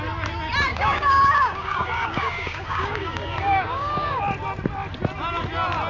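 Several high-pitched voices shouting and calling out over one another, loudest about a second in: spectators and players yelling during a softball play.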